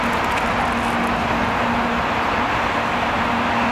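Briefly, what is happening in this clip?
Steady vehicle noise, with a low hum that keeps cutting in and out.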